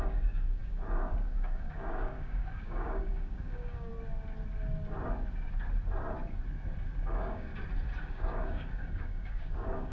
Biliakiemis, Lithuania, the barbed wire
contact microphone on a loop of barbed wire found in a meadow